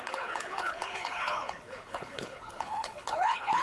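Several voices of softball players and onlookers calling out and talking over one another on the field, too blurred to make out words, with a few sharp knocks in between.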